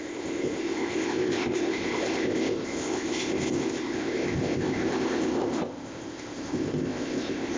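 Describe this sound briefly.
Electric multiple unit train running along the track, heard from its rear. Steady wheel-on-rail noise with a low hum and a few sharp clicks over the rails.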